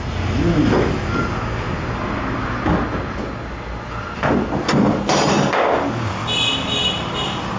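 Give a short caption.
Sharp knocks of wood and tools on a workbench as a pine planter box is handled and a bar clamp is picked up and set across it.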